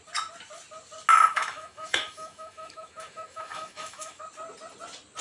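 A chicken clucking in a steady rapid series, about four short clucks a second. Sharp metal clanks of a basin or pot cut in, the loudest about a second in and another a second later.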